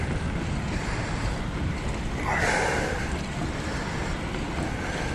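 Wind buffeting an action camera's microphone while riding a bike, a steady low rumble. A brief higher sound cuts in about two and a half seconds in.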